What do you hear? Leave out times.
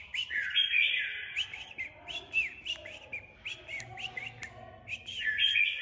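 Red-whiskered bulbul calling.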